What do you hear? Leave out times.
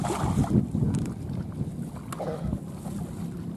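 Wind buffeting the microphone as a low rumble, with faint voices in the background.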